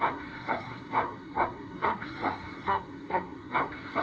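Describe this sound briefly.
DCC sound decoder playing a recorded Stanier 8F steam locomotive through a small speaker in the model's tender.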